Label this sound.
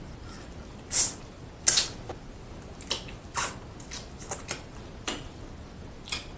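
crab shell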